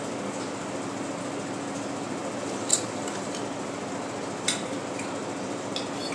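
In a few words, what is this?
cutlery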